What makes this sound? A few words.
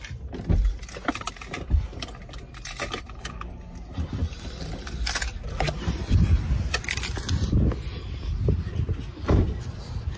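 car interior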